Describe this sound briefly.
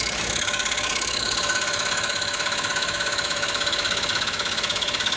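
Scroll saw running and cutting through two taped-together boards, played back sped up, a steady fast mechanical buzz.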